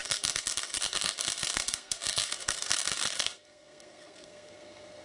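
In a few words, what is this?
welder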